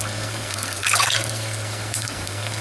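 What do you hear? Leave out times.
Hands groping and scooping through shallow muddy water, giving irregular splashes and sloshes with short pauses between them.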